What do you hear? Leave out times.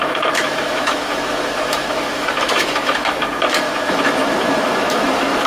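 Konica Minolta magicolor colour laser multifunction printer making single-sided colour photocopies.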